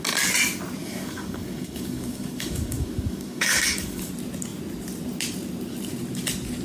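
Small plastic miniature toys and their packaging handled on a tabletop: scattered light clicks and brief rustles, the loudest about three and a half seconds in, over a steady low room hum.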